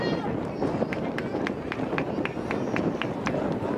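Voices calling out on an outdoor sports field, then a run of about ten quick, evenly spaced claps, about four a second, over steady field noise.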